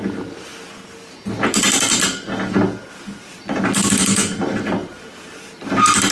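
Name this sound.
ratchet wrench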